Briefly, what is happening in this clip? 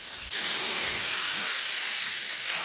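Prolux wet/dry garage vac in blower mode, air hissing out of the nozzle tool as it blows dust out of the dashboard crevices.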